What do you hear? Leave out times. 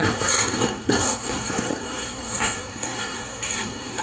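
Cardboard model-kit boxes being handled and shifted: a few soft taps and rustles.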